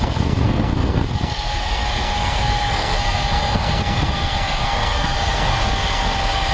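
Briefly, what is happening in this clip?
Zipline trolley running down its steel cable at high speed, with wind rushing over the microphone.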